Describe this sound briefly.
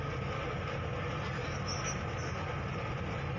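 Steady low drone of a river ferry's engine running under way, with a few faint constant hum tones over it.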